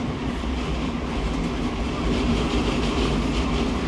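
Tram running on its rails, heard from inside the passenger car: a steady rumble of wheels on track with a low steady hum. The rail noise grows brighter about two seconds in.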